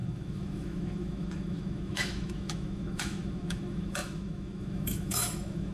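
A series of sharp clicks or taps, irregularly spaced, the loudest near the end, over a steady low hum.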